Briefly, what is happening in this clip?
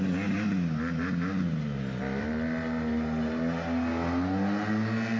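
Stunt motorcycle engine revving up and down over and over.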